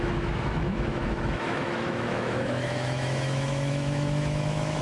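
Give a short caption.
Turbocharged BMW E46 engine pulling hard under acceleration, heard from inside the cabin.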